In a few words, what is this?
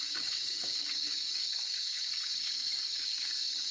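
insects and fire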